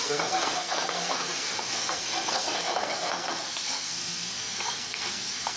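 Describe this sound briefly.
Eggplant, tomato, onion and garlic sizzling in hot olive oil in a pan while being stirred and mashed down, with a steady frying hiss and frequent scrapes and taps of the utensil against the pan.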